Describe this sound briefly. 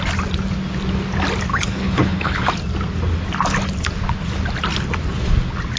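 Kayak paddle strokes.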